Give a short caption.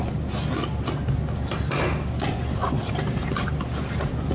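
Hands handling wrapped items and packing material on a table: scattered light taps and rustles.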